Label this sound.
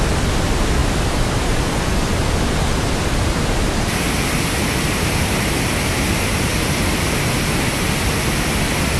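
pink noise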